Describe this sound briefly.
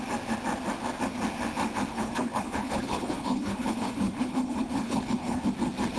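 Steam locomotive working a train of coaches slowly past: a steady, rhythmic exhaust beat with the rumble of the train, growing louder as it approaches.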